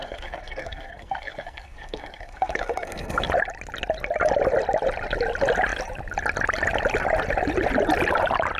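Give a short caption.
River water gurgling and swirling, heard with the camera held in the water.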